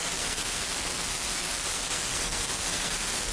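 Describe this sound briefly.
Steady hiss of recording noise, strongest in the high end, with a few small clicks scattered through it.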